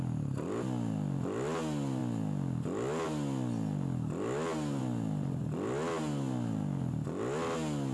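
Kawasaki D-Tracker single-cylinder four-stroke engine, heard through its stock muffler with the baffle gutted out, being blipped again and again: the revs shoot up and drop back about six times, roughly one every one and a half seconds. The revs climbing this fast on little throttle is put down to an aftermarket camshaft.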